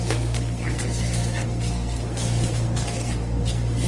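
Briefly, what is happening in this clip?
Soft rustling and crinkling of thin plastic food gloves as hands shape dough balls, a stream of small irregular clicks over a steady low hum.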